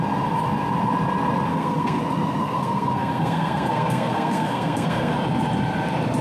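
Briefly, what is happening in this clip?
Onboard a C751B metro train running at speed: a steady whine from its Fuji Electric IGBT-VVVF traction equipment over continuous wheel-on-rail rumble.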